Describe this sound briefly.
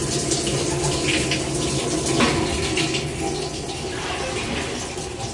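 Water rushing into the washer through the Maytag top-loader's fabric softener valve, switched on in the diagnostic test.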